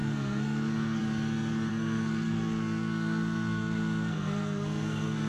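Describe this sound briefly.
Yamaha VK 540 snowmobile's two-stroke engine running at steady high revs under way.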